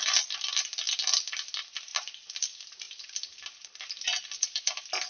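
Tadka in a kadhai: curry leaves and mustard seeds spluttering in hot oil, a steady sizzle dotted with many sharp crackling pops, a little louder near the end.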